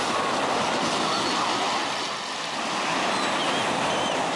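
Small, gentle waves washing onto a sandy beach: a steady hiss of surf that swells and eases. A few faint high chirps come in near the end.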